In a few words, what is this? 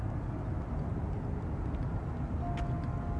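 crow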